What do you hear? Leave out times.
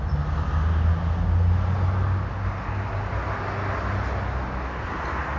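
Steady outdoor background noise: a low rumble with an even hiss above it, unchanging throughout, with no distinct events.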